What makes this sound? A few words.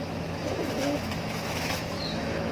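pigeon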